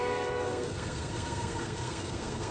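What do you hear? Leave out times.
Norfolk Southern diesel freight locomotive's multi-chime air horn blowing.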